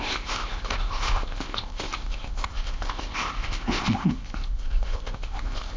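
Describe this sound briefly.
Dog licking scraps from a stainless steel bowl, its tongue lapping against the metal in a long run of small wet clicks and taps.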